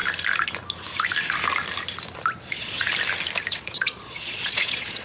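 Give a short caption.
Wet floral foam squeezed and crushed by hand in water: dense crackling and squelching.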